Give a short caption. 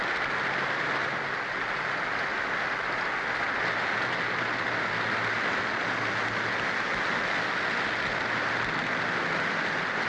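Steady rush of heavy rain and storm noise on an old film soundtrack.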